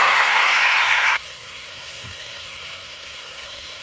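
Fish fillets sizzling as they fry in hot butter in a pan. The sizzle is loud at first and drops suddenly to a quieter sizzle about one and a half seconds in.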